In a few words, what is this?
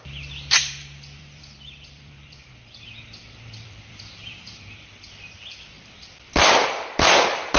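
rifle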